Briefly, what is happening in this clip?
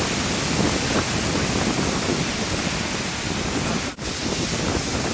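Steady rush of ocean surf with wind buffeting the camera microphone.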